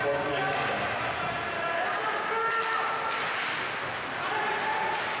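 Ice hockey play in an arena: shouts and long held calls from players and spectators, with scattered sharp clicks of sticks and puck.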